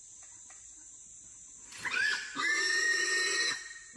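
Trapped wild hog squealing: a short rising squeal about two seconds in, then a longer, steady high squeal lasting about a second.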